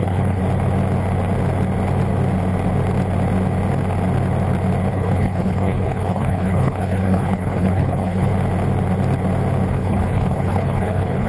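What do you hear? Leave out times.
Airbike ultralight aircraft's engine and propeller droning steadily at cruise power in flight, a constant low hum with rushing air over it and no change in pitch.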